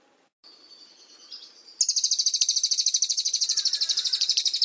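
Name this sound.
songbird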